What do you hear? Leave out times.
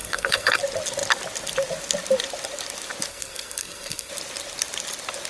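Underwater water noise on a camera filming beneath the surface.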